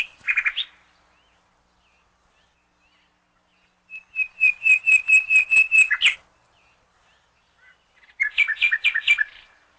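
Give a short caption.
A bird singing.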